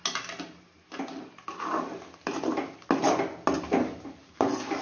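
Metal ladle scraping and knocking against a metal kadai while stirring thick, halwa-like rava kesari: a string of scrapes about one every three-quarters of a second.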